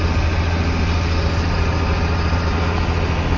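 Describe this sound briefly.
John Deere tractor's diesel engine running with a steady low drone, heard from inside the cab while the tractor drives.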